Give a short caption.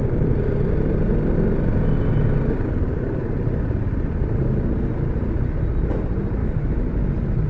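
Motorcycle engine running, with a steady low drone of engine and road noise.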